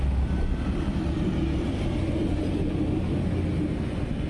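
Motor scooter engine running as it passes close by, a steady low rumble.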